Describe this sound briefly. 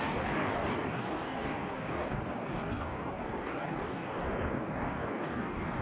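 Whitewater rapids rushing and churning around a kayak: a steady, loud rush of turbulent water.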